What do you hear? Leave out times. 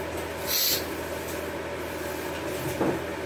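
A series of short, irregular puffs of breath blown over a freshly painted car wheel rim to clear off lint and dust.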